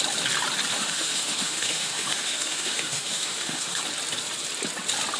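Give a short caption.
Bourbon gushing in streams from the bung holes of barrels above and splashing into a metal trough: a steady pouring sound with small splashes throughout.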